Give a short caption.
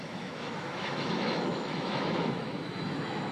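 Boeing 757 jet airliner taking off at full thrust.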